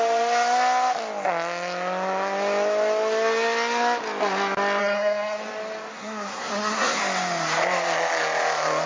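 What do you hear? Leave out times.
Hillclimb race car engines revving hard up through the gears, the pitch climbing and dropping back at each shift, several runs one after another.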